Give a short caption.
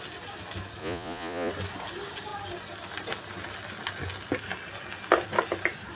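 Whole red chilies and garlic cloves sizzling faintly in oil in a pan as a spatula stirs them.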